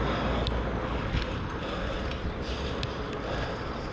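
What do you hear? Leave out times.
BMX-style fixed-gear bike being ridden on asphalt.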